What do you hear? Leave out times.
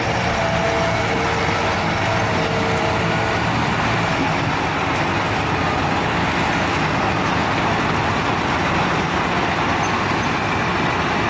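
Diesel engines of a John Deere 7450i forage harvester chopping maize and a John Deere 7250R tractor running steadily under load, with a faint high whine, as the tractor pulls a full silage trailer away.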